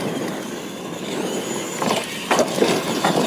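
Radio-controlled monster trucks racing across a dirt track, a steady motor and tyre noise on loose gravel. A few sharp knocks and clatters come between about one and a half and three seconds in.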